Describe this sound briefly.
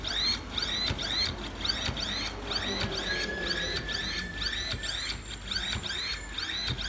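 Stepper motor of an IAI RCP2-RA6C electric rod actuator making rapid repeated short moves.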